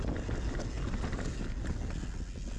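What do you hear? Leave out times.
Mountain bike riding down a rough singletrack trail: a steady rumble of wind on the microphone, with many small knocks and rattles from the tyres and bike over the ground.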